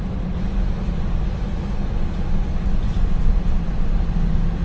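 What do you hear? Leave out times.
A MAN NL243 CNG city bus driving, heard from inside the passenger cabin: a steady low rumble from the gas engine and drivetrain that swells and eases with the bus's speed. A faint whine rises and falls along with it.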